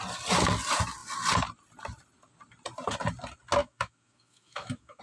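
Cardboard toy packaging being torn open and rustled: about a second and a half of tearing and crinkling, then scattered short clicks and knocks as the box is handled.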